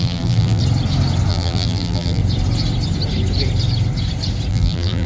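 Birds chirping busily, many short high chirps overlapping without pause, over a steady low rumble.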